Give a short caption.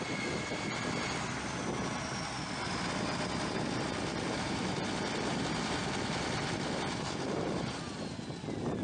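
A 1975 Case 2670 tractor's 8.3-litre six-cylinder turbo diesel running, with a steady high whine over the engine noise.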